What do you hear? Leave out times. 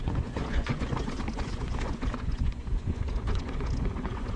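Mountain bike rolling down a dirt trail: a steady crunch and rumble of tyres over gravel and rocks, peppered with many small knocks and rattles from the bike.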